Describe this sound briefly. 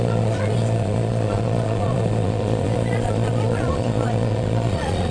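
Karosa B961 articulated city bus heard from inside the passenger cabin while driving: a steady diesel engine and drivetrain drone, its note stepping down or up a few times as the speed changes.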